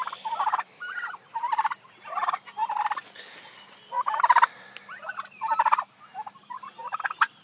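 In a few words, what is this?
turkey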